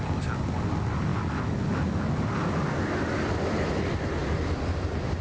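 Jet engine of the Bloodhound supersonic car running with a steady, loud, deep rumble.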